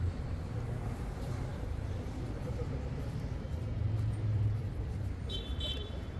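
Steady rumble of city street traffic with indistinct voices around, and a brief high tone near the end.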